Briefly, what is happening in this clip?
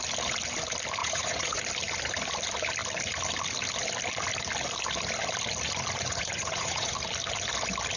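Steady hiss of trickling water, unbroken throughout.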